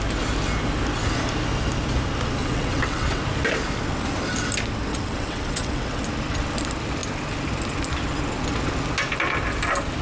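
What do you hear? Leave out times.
Construction-site noise: a steady low rumble with a few scattered clinks.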